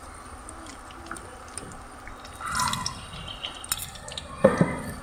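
Bread pakoras deep-frying in very hot oil: a steady sizzle with small pops and crackles, and two sharper clicks about four seconds in.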